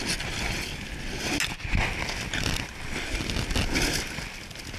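Gravel and stones crunching and scraping at the water's edge of a stony shore beside a plastic kayak, with a heavier knock about two seconds in and another near four seconds.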